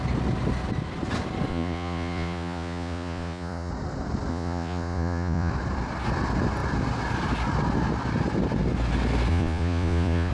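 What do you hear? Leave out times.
KRL Commuterline electric multiple unit train approaching and running past, with a continuous rumble of wheels on the rails that grows louder.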